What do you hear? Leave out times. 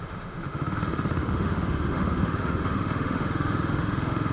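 Motorcycle engine running while being ridden.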